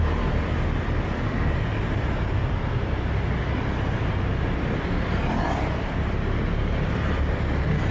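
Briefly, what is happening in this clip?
Street traffic heard from a moving car.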